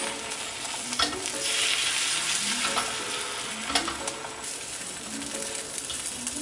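Beaten egg sizzling in a rectangular nonstick tamagoyaki pan as it is rolled up into a Korean rolled omelette with wooden chopsticks. A few sharp clicks of the chopsticks against the pan, about one, three and four seconds in.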